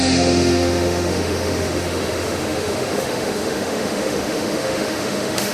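A steady low hum with an even hiss over it. A few held tones fade out about a second in.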